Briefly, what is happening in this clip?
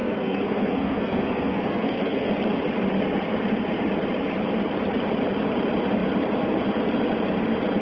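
Nanchang CJ-6's nine-cylinder radial engine and propeller running steadily, heard from inside the cockpit as a dense, even drone.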